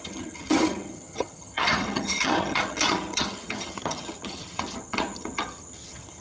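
Metal filler cap and dipstick being handled on a bulldozer's sheet-metal fuel tank: a run of sharp clicks and clanks as the cap is set on the filler neck and twisted shut, thickest about one and a half to three and a half seconds in.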